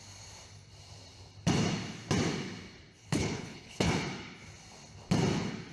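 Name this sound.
punching bag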